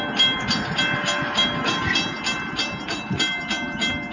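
Railroad crossing warning bell ringing about three strokes a second while the crossing gates lower for an approaching train, stopping near the end.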